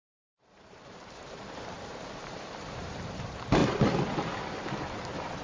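Steady rain fading in, then a sharp crack of thunder just under four seconds in, quickly followed by a second crack, with the thunder rumbling away under the continuing rain.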